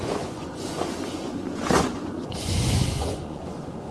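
A person shifting about in a truck driver's seat: a few soft knocks, then a rustling swish of clothing or fabric about three seconds in.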